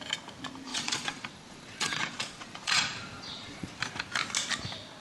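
Scattered small clicks and taps of hands handling the opened plastic multimeter case, its circuit board and a small screwdriver, with the sharpest click about two and a half seconds in.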